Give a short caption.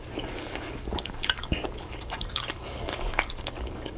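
Close-miked chewing of a sushi burrito (rice, nori, raw fish and lettuce), with wet mouth sounds and scattered sharp clicks throughout.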